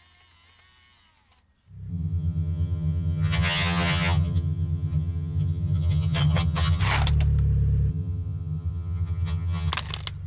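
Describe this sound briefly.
A car's engine running at low revs, rising and falling slightly, as its tyre rolls over and crushes a plastic toy vehicle, with repeated sharp cracks and snaps of the plastic breaking.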